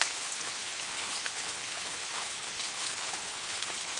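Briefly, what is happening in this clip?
Steady rain.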